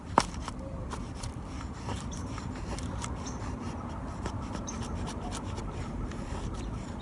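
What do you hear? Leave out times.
Ka-Bar Becker BK-2's thick steel blade shaving curls down a wooden stick to make a feather stick: quiet, repeated scraping strokes of the edge through the wood.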